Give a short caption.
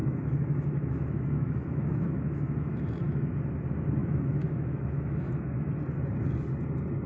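Steady low rumble of a car's engine and tyres on the road, heard inside the moving car's cabin.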